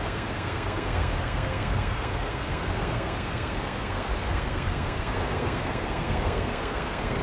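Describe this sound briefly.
Steady rain.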